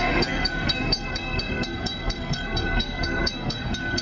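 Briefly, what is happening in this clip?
Two GP16 diesel locomotives running steadily as they move a cut of boxcars in switching.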